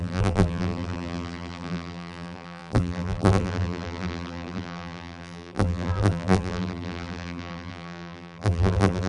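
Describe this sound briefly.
Aerial firework shells bursting in a display.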